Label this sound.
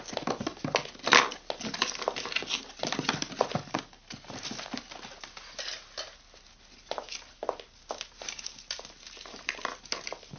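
rustling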